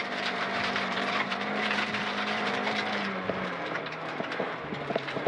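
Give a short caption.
Rally car engine running hard, heard from inside the cabin, with gravel and stones rattling and clicking against the car's underbody. The engine note climbs slightly.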